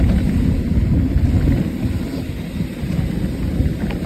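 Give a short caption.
Wind buffeting the microphone over the rumble and rattle of a mountain bike rolling down a dirt trail, with scattered sharp clicks and knocks from the bike and trail surface.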